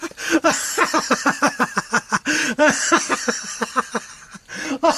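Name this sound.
vocalization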